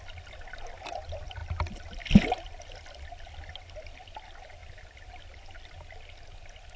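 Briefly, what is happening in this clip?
Stream water flowing over a gravel bed, heard through an underwater camera: a steady low rumble with a fine crackling hiss.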